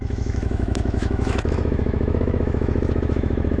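Suzuki V-Strom motorcycle engine running steadily at low speed, with an even fast pulse and a couple of sharp clicks about a second in.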